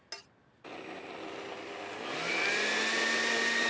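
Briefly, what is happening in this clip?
A few sharp clinks of a metal cup against the blender jug.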